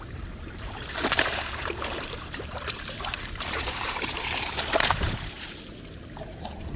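Water splashing and sloshing as a hooked snook thrashes at the surface while it is reeled in toward the boat. The loudest splash comes a little past halfway.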